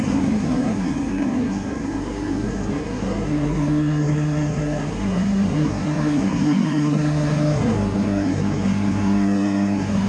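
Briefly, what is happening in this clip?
Detroit Diesel 2-71, a two-cylinder two-stroke supercharged diesel, running and being worked on its throttle.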